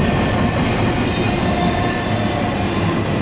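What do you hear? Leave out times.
Double-stack intermodal container cars rolling past: a steady rumble and rattle of steel wheels on the rails, with thin high wheel squeals running through it.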